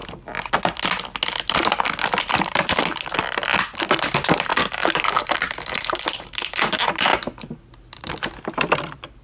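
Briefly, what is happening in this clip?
Clear plastic bag crinkling and crackling as it is handled to free an action figure.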